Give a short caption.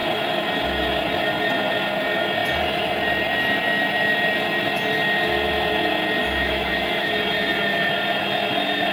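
Electric meat grinder running steadily under load as it grinds tomatoes into pulp.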